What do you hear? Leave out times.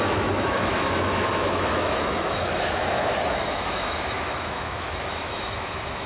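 Jet airliner passing at the airport.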